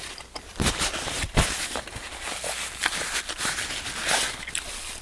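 Close-up chewing of a mouthful of Whopper burger: a run of soft, irregular clicks and rustles. A paper napkin rustles as the hands are wiped.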